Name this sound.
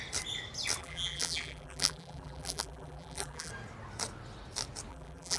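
scissors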